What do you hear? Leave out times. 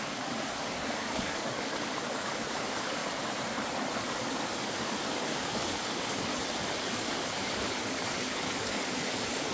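Shallow mountain stream rushing over bare rock slabs and splashing down small cascades.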